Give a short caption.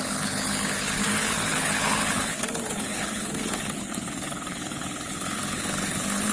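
Motorcycle engine running, its revs rising and falling several times.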